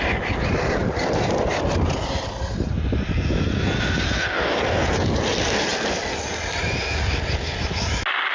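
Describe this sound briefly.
Electric RC car with a Surpass Hobby brushless motor driving fast over rough asphalt and gravel: a steady run of tyre rolling and scraping with its motor whining, under heavy wind rumble on the microphone.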